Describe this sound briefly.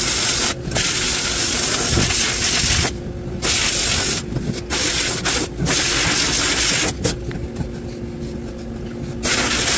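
Sandblasting cabinet nozzle blasting abrasive onto rusty, painted reel mower parts: a loud rushing hiss that stops and starts many times.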